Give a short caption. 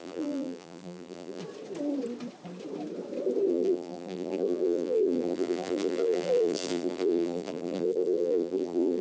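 A flock of Macedonian Dunek domestic pigeons cooing, many calls overlapping without a break, with a few short sharp knocks in between.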